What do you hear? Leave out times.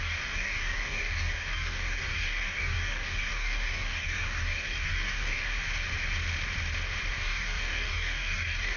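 Snowmobile running at a steady cruising speed on a packed snow trail, its engine and track making a continuous hiss-like drone. A heavy low rumble of wind buffets the helmet-mounted microphone.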